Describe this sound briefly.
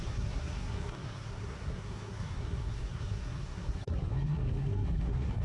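A vehicle engine running steadily.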